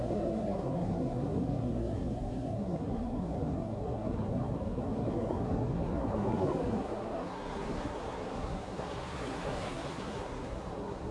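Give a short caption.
Ocean surf washing and breaking around a camera held down in the waves, with wind buffeting the microphone.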